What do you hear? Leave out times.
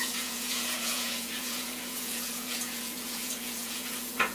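Tap water running into a saucepan as lentils are rinsed in it.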